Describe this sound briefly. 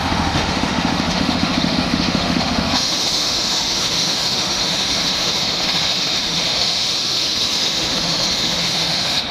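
Engine-driven homemade circular sawmill running, its large blade ripping timber and boards, over the engine's steady drone. The sound switches abruptly several times between a heavier, lower running sound and a brighter, high-pitched blade whine.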